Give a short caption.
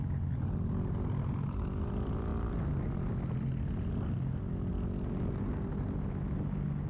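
Motorcycle engines running at road speed under heavy wind rush on the microphone. The engine note comes in repeated pulses.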